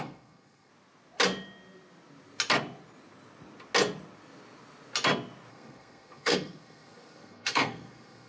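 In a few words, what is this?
clock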